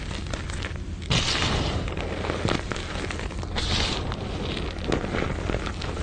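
Hands scooping and squeezing handfuls of crushed, sun-dried powder cylinder: dry, crunchy crumbling with many small crackles, and two louder scrunches about one and a half and four seconds in.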